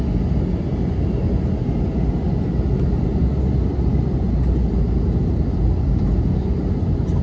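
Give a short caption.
Steady cabin noise of an Airbus A321neo airliner in flight, a loud low rumble of engines and airflow heard from inside the cabin at a window seat.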